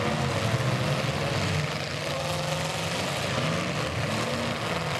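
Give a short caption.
Several demolition derby cars' engines running and revving at once, their pitches rising and falling over one another in a steady din.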